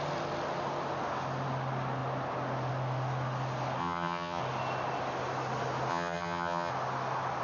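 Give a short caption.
A 2003 Audi S8's V8 with a straight-piped exhaust (rear muffler removed) accelerating hard past.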